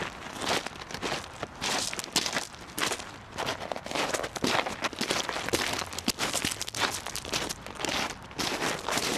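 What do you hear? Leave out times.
Footsteps crunching on loose pebbles and gravel with patches of snow, a steady walking pace of repeated crunches.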